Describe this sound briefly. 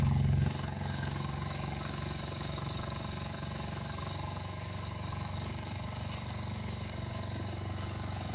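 Mamod live-steam traction engine getting under way.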